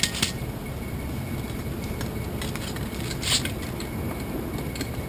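A few short sharp clicks and taps from handling a camera tripod's head while a case is fitted to its mounting bolt, over a steady low background rumble.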